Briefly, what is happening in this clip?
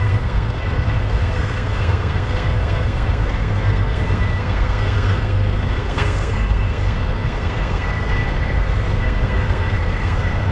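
CN double-stack intermodal container train passing slowly over a temporarily repaired level crossing. The well cars' wheels make a steady low rumble, with a thin steady high tone over it.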